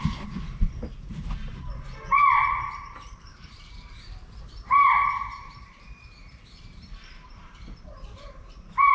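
Spotted deer (chital) alarm call: a shrill, sharp call that drops in pitch, repeated four times a few seconds apart. It is the deer's warning of a predator, which the observer suspects may be a tiger.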